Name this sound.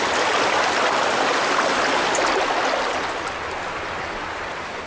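stream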